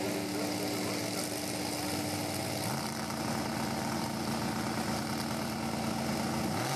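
Two drag racing car engines held at steady high revs on the starting line, one stepping its revs higher about two and a half seconds in. Near the end the revs dip and climb again and the sound grows louder as the cars launch.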